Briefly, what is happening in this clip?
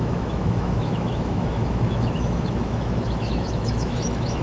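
Otter tail canoe paddle dipping and pulling through calm water: soft splashes and trickling drips from the blade.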